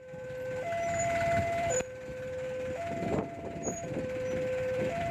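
Railway level-crossing warning alarm: a two-tone signal alternating between a lower and a higher tone, each held about a second, sounding while the barrier is down to warn of an approaching train.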